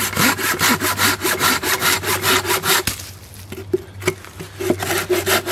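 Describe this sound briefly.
Bow saw cutting through a dead branch for firewood.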